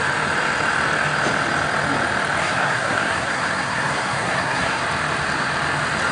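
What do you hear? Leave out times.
HO-scale model diesel locomotives running past close by, with a steady whir of their electric motors and gearing and metal wheels rolling on the track.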